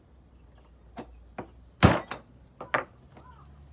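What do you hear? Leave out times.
Small metal-and-plastic caster wheels and hand tools being picked up and set down on a wooden table: scattered light clicks and knocks.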